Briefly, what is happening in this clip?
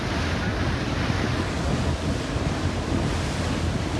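Wind buffeting the microphone and sea water rushing and splashing past a moving boat, over a low steady hum.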